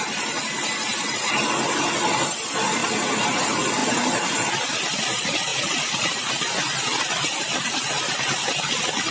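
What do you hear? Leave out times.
Large sawmill band saw running and ripping along a bengkirai hardwood beam.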